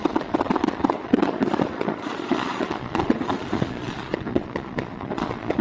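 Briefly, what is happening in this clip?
Many fireworks rockets and firecrackers going off at once.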